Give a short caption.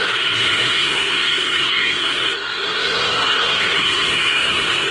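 Angle grinder cutting through a tyre's steel bead wire, its motor speed repeatedly sagging and recovering as the disc is pressed into the cut, over a gritty grinding noise.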